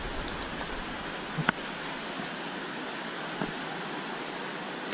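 Steady hiss of flowing river water, with a couple of light clicks in the first two seconds.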